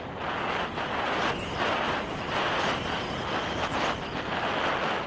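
Mountain bike descending a dirt forest trail at speed, picked up by a bike- or rider-mounted action camera: a steady rush of wind noise and tyre roar on the dirt, with brief knocks and rattles over bumps. It gets louder about half a second in.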